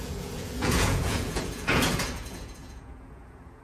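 Schindler 300A elevator's stainless steel doors sliding open, loudest about a second in, with a sharp knock about two seconds in, then settling.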